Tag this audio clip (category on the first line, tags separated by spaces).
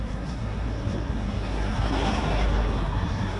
Sound effects > Vehicles
Car Field-recording Finland